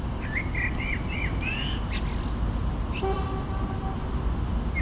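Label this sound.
bird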